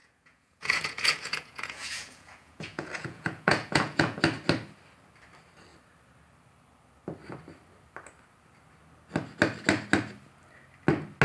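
Hammer tapping nails into a wooden work board, in quick runs of light strikes with short pauses, to hold a metal edging strip tight against a stained glass panel.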